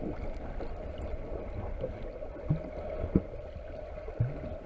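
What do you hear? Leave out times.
Muffled underwater sound picked up through a camera's waterproof housing: water moving against the housing with a steady drone and irregular low thumps.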